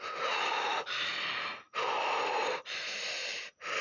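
A person breathing hard and fast: a loud, noisy breath about every second, with short breaks between, five in all.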